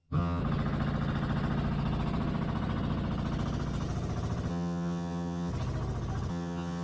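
The engine of a motorized bangka (outrigger boat) running at a steady speed, a loud rapid pounding with a deep hum underneath. It cuts in abruptly just after the start.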